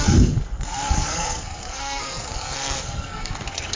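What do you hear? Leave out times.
23cc two-stroke gas engine of a Smartech Bigfoot RC monster truck, fitted with a DDM tuned pipe, revving up and down again and again as the truck is driven.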